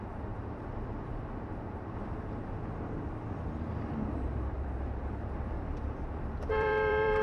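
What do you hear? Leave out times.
Car driving on a country road with steady road and engine noise.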